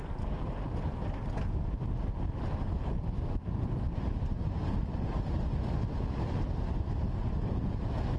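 Wind buffeting the microphone of a camera on a moving mountain bike, a steady low rumble mixed with the rattle of riding over a rough dirt track.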